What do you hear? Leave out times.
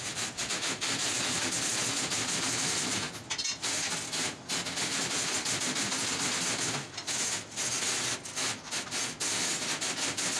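Steel wire scraping and rubbing against steel mesh as the wires are worked through it by hand: a continuous rough rasping, broken by many short pauses.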